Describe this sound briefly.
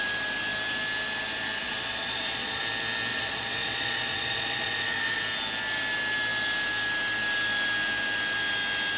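Homemade tin-can jet turbine running on compressed air.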